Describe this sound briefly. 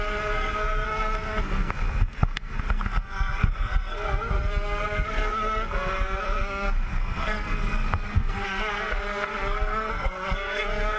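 80cc two-stroke shifter kart engine heard on board at racing speed, its pitch climbing hard and dropping back at each gear change.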